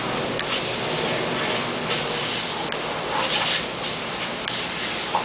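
Lawn sprinkler spray hissing steadily, rising in brief surges every second or so, with a few sharp ticks.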